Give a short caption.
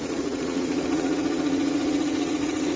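Automatic paper straw packing machine running with a steady mechanical hum and whir.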